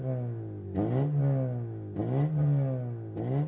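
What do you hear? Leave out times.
Honda Accord engine revved again and again through an aftermarket valved (valvetronic) exhaust, each blip rising and falling in pitch.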